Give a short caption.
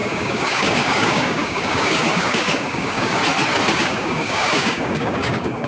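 Railway cars rolling directly overhead, heard from between the rails: loud wheel-and-rail noise with repeated clacks as the wheels pass.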